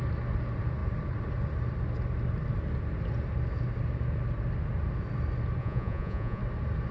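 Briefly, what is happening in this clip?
Steady low engine rumble with a constant hum, unchanging throughout.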